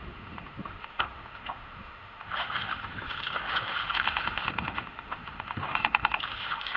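Fishing reel being cranked and water splashing as a hooked bass is fought toward the boat, with a fast run of reel clicks near the end.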